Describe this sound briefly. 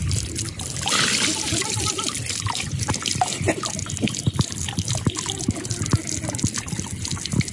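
Water running from a garden hose into a plastic tub, trickling and splashing as a plucked chicken is rinsed in it by hand.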